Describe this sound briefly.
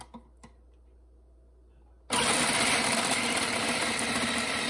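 A few sharp clicks and knocks.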